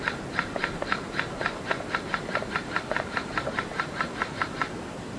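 A quick, even series of about twenty short sharp clicks, about four a second, which stop about four and a half seconds in.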